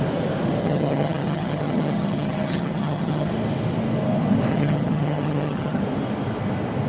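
Steady low drone of a distant engine, with one sharp knock about two and a half seconds in.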